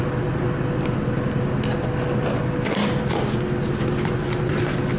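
A box cutter slicing the tape on a cardboard shipping box, then the box being pulled open with a few sharp cardboard scrapes and knocks, over a steady low hum.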